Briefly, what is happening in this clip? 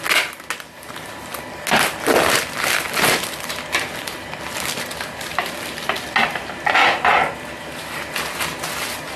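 Clear plastic packaging bag crinkling and rustling in irregular bursts as it is pulled off the plastic panels of a dish antenna.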